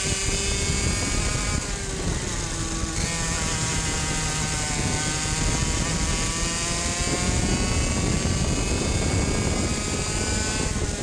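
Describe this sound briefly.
High-revving two-stroke racing kart engine heard onboard, running at around 9,000 to 11,000 rpm. Its pitch climbs on each straight and drops back as the driver lifts and brakes for the corners, several times over.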